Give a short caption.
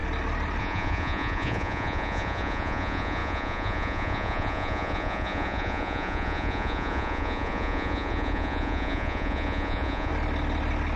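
Truck engine and the hydraulics of a lorry-mounted Atlas crane running steadily while the crane holds and lifts a load: an even mechanical drone with a faint high whine.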